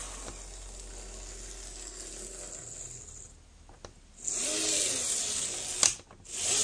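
Lima Class 55 Deltic model locomotive's motor bogie running along the track with its shell off, a whirr of motor and gears, freshly cleaned and oiled. The whirr is faint at first and gets louder from about four and a half seconds in, with its pitch rising and falling as the chassis passes close. There is a sharp click about six seconds in.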